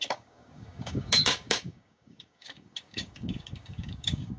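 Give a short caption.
Irregular metallic clicks, taps and handling knocks of a hand tool working on a two-stroke chainsaw as its muffler is unbolted and taken off.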